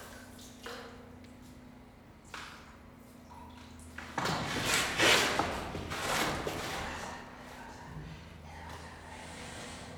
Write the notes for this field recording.
El silencioso cocodrilo del petit zoo produce a veces una especie de bufido repentino. También como respuesta cuando se trata de interaccionar con él.